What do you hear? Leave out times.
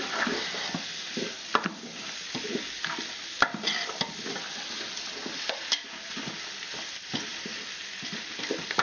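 Beef shank pieces with chopped onions and peppers sizzling in an aluminium pot, with a steady hiss throughout.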